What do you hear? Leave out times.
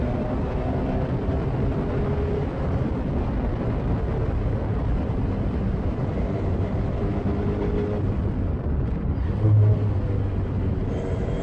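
Heavy wind buffeting on the onboard microphone of a Formula Ford single-seater at speed.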